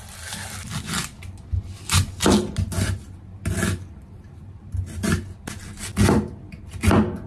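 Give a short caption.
Kitchen knife dicing an onion on a wooden cutting board.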